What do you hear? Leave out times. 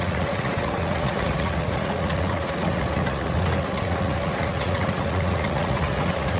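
Kubota DC70 rice combine harvester's diesel engine running steadily under load while cutting and threshing lodged rice.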